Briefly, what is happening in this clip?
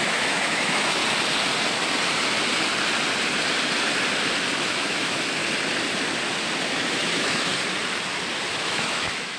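A small rocky mountain stream rushes and splashes down a cascade of white water in a loud, steady noise.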